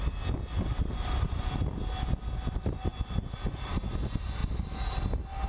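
Wind buffeting the microphone and road rumble while moving at road speed, with a faint steady whine over it.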